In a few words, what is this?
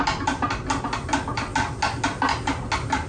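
spoon stirring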